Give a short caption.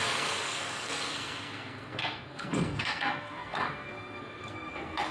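Power drill running.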